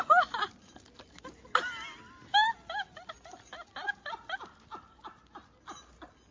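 A person laughing: high giggles at first, then a run of short breathy laughs that fade off and break off near the end.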